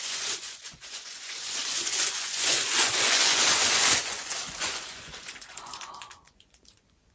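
Thin plastic protective bag crinkling and rustling as a backpack is pulled out of it, loudest around the middle and dying away about six and a half seconds in.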